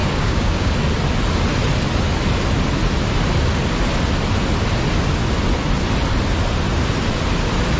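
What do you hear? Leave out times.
Steady rushing of a waterfall and whitewater rapids: an even, continuous hiss of tumbling water, heaviest in the low range, with no single splashes standing out.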